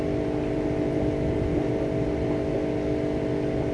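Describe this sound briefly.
Steady background hum of several fixed tones over a low rumble, unchanging throughout.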